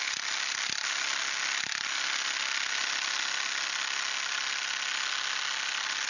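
Parkside Performance cordless impact wrench on an 8 Ah battery starts abruptly and hammers steadily on a rusted wheel-hub nut, struggling to break it loose.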